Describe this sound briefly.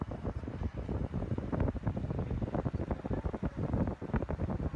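Wind buffeting the microphone of a phone filming from a moving car, a loud steady rumbling rush mixed with road noise.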